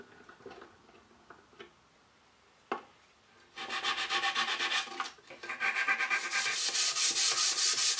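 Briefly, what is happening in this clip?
Mahogany being sanded by hand with 220-grit sandpaper: quick back-and-forth rasping strokes, in three stretches.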